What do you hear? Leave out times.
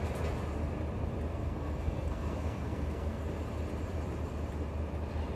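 Steady low rumble of heavy diesel engines from trucks and a tracked loader working at the roadside.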